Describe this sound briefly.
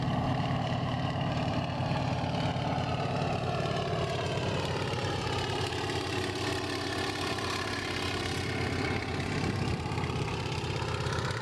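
Low-flying Antonov An-2 crop-spraying biplane, its nine-cylinder radial engine and propeller droning steadily as it makes a low pass.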